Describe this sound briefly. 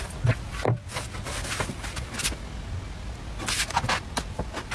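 Scattered light knocks and clatter as a plastic electric crepe maker is turned over and set down on a wooden tabletop.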